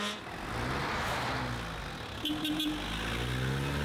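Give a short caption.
A string of tuned diesel cars accelerating hard away one after another under heavy throttle, the kind of run that sends out black smoke.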